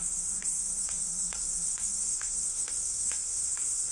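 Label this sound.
cicadas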